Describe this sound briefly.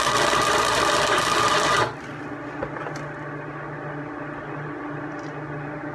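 Harbor Freight 90-amp flux-core wire welder striking an arc on its maximum setting.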